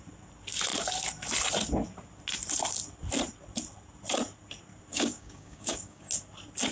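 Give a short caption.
Glittery PVA-glue slime being squeezed and poked by hand.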